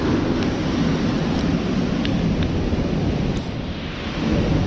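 Steady low rumble of wind buffeting the microphone over breaking surf, with a few faint clicks.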